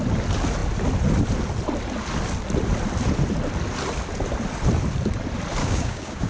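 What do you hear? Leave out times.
Wind buffeting the microphone.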